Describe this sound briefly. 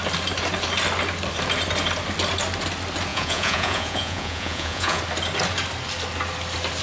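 Komatsu PC-40 mini excavator's diesel engine running steadily under load, with frequent sharp knocks and clatter from the machine working.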